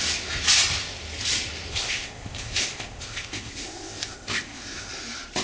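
Irregular short scuffs and scrapes, one or two a second, over a low steady rumble that drops away near the end, in a small concrete room.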